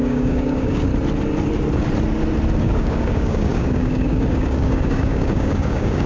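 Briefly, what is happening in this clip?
Motorcycle engine running at a steady cruise under heavy wind and road noise.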